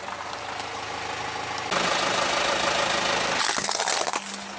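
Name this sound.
car crushing toys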